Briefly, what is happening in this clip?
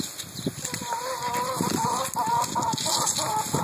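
Scuffing and rustling of a puppy rolling and pawing on gravel.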